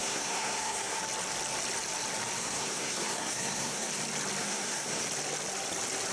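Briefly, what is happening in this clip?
Small stream running over stones, a steady rush of water.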